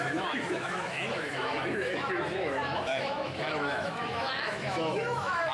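Chatter of several people talking at once in a busy restaurant dining room, voices overlapping.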